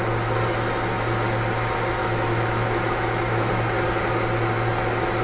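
A steady low hum with a faint even hiss underneath, with no distinct events.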